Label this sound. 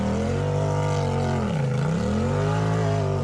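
UTV engine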